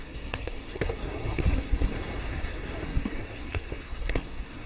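Bicycle ridden over rough pavement, rattling with irregular sharp clicks and knocks a few times a second over a low rumble.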